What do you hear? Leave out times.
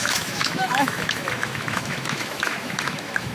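Scattered, irregular handclaps from a few spectators at an outdoor ballgame, with faint distant voices underneath.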